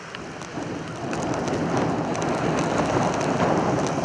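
Storm wind blowing hard against the microphone, a rough, steady rush that swells about a second in, with faint ticking from blown snow.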